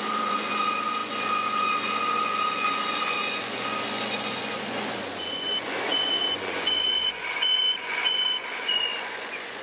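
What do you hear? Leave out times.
Wood-Mizer portable band sawmill's engine running steadily.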